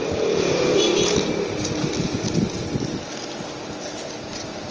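Clear plastic wrapping on a parcel rustling and crinkling under the hands for about three seconds, then dropping away to a steady fan-like hum with a couple of small clicks near the end.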